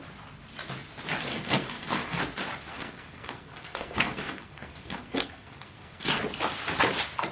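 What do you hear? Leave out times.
A person getting up and walking away over broken plaster and rubble.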